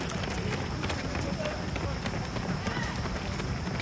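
Many runners' shoes striking a paved path as a pack of racers passes close by: a dense, irregular patter of overlapping footfalls, mixed with people talking.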